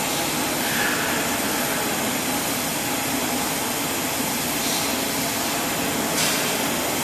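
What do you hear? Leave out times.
TIG welding arc on 316 stainless steel pipe burning steadily with an even hiss, with a few short high squeaks over it.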